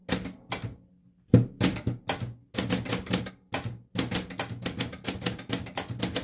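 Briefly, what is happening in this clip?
Typewriter typing: the typebars strike the platen in quick runs of keystrokes, broken by short pauses between words and lines.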